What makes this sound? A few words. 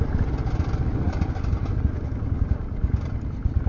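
motorcycle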